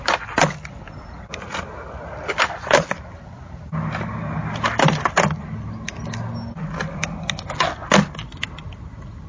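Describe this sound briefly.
Skateboard on concrete.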